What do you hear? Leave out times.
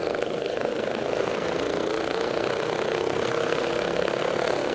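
Rental go-kart engine heard on board from the driver's headcam, running hard, its pitch drifting up and down with the throttle through the corners.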